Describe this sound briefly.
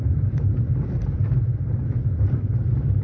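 Car driving on a dirt road, heard from inside the cabin: a steady low rumble of tyres and engine, with scattered small knocks and clicks from the rough surface.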